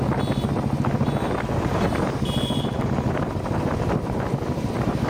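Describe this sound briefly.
Royal Enfield Classic's single-cylinder engine running steadily as the motorcycle rides along, with wind noise on the microphone.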